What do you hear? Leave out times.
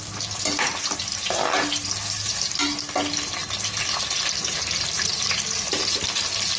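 Sliced onions sizzling in hot oil in an aluminium pressure cooker.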